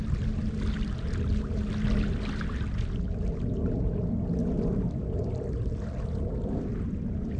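Small waves lapping and splashing at the lake's edge, with a steady low rumble of wind on the microphone and a faint steady drone underneath.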